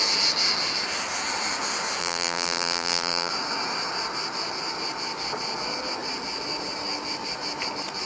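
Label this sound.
cicada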